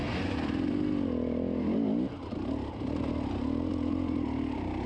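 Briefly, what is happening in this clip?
Enduro dirt bike engine revving up and down over and over as it is worked at low speed through rough, rocky ground, with a few clattering knocks in between.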